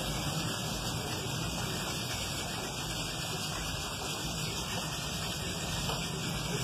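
Steady faint background noise with a low hum and no distinct event: room tone.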